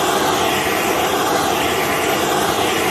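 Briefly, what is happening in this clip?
Handheld gas torch flame running with a steady hiss, heating the hub of a snowmobile bogie wheel to free a tight bearing.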